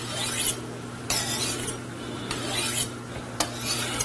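Kitchen knife blade drawn along a steel sharpening (honing) rod: four faint metal-on-metal strokes, a little over a second apart.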